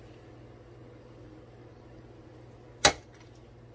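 Powdered sugar being dusted from a small mesh strainer over a metal madeleine pan, faint under a steady low hum, with one sharp tap about three seconds in.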